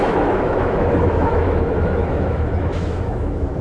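A deep, steady rumble that swells in just before and holds, with no clear rhythm or pitch.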